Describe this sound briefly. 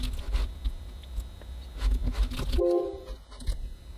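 Typing on a computer keyboard: irregular key clicks.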